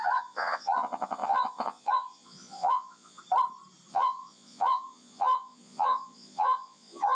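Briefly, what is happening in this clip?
Barred rail (tikling) calling, played as a lure call.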